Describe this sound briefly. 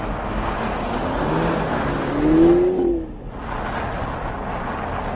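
Audi S3 Cabriolet's turbocharged 2.0-litre four-cylinder engine driving on snow.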